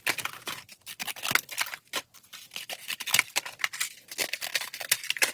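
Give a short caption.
Scissors snipping repeatedly through thin cardboard press-on nail packaging, many short quick cuts mixed with the rustle and crinkle of the card packs being handled. The scissors are damaged but still cutting.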